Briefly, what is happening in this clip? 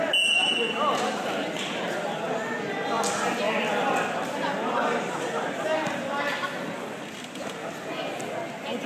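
Indistinct voices and calls echoing in a large gym, with occasional thuds of wrestlers hitting the mat and a few short high-pitched squeaks.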